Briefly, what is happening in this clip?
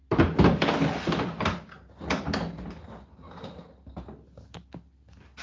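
Clunks, clicks and rattles of a condenser tumble dryer being handled: its door opened and shut and its plastic lint filter pulled out and pushed back.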